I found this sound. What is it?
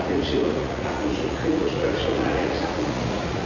Ambience and walla from a Medellin's metro station with frequent trains passing by Quad. Recorded with Zoom H3-VR.